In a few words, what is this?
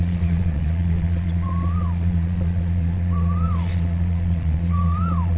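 bird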